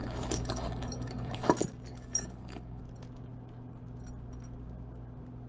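Costume jewelry clinking as it is handled: several light metallic chinks and taps with a brief high ring over the first three seconds, the sharpest two close together near the middle of that stretch.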